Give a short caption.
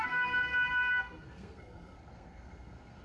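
French fire-service two-tone siren sounding one lower note.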